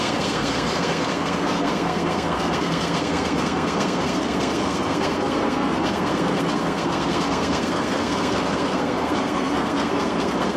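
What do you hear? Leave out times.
Large Peter Brotherhood multi-cylinder stationary engine running with a loud, fast, steady clatter, freshly started.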